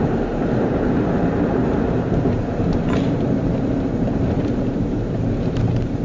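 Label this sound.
car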